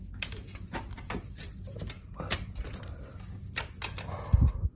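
Hand tools clicking and tapping during tiling work: irregular sharp clicks, a few a second, with a low thud about four and a half seconds in.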